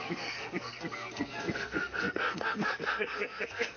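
News anchors laughing helplessly: several voices in a rapid string of short ha-ha pulses, about four or five a second.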